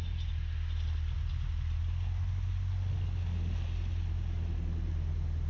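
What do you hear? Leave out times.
A motor vehicle's steady low engine and road drone.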